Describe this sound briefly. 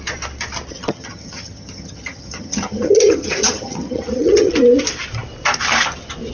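Domestic pigeons cooing.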